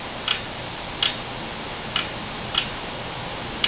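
Clock ticking: five sharp ticks, unevenly spaced about a second apart, over a steady hiss.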